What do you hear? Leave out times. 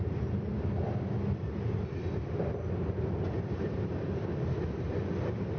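Freight cars of a long mixed freight train rolling steadily past at trackside: a continuous rumble of steel wheels on rail, with a stream of clicks as the wheels pass over rail joints.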